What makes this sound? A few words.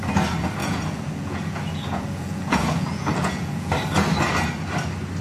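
excavator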